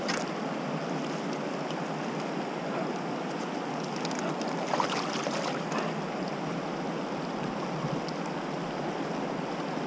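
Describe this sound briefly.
Shallow, rocky mountain river running steadily. A few brief, faint splashes come through as a rainbow trout is handled in a landing net.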